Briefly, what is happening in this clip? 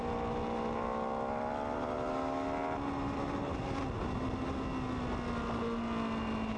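Onboard sound of a 2014 Honda CBR1000RR SP's inline-four engine at racing speed under heavy wind noise.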